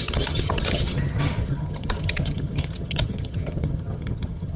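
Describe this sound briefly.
Wood fire of Oregon timber and hardwood crackling.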